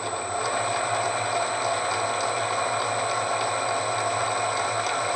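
Metal lathe running with its chuck spinning, a steady mechanical whir over a low hum, as it twists two wires together; it stops at the very end.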